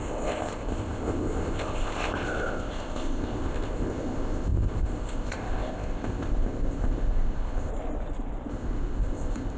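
Bonsai scissors snipping back lime shoots, a few sharp clicks spaced a few seconds apart, with leaves rustling as hands move through the foliage.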